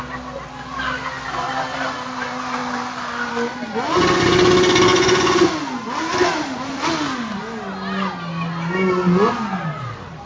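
A motorcycle engine held at high revs during a burnout, its rear tyre spinning on the road and throwing smoke. It holds one steady note for about four seconds, jumps to a higher, louder pitch for a second or two, then is blipped up and down repeatedly.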